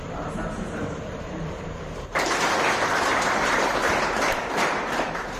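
An audience applauding, breaking out suddenly about two seconds in and going on at a steady level.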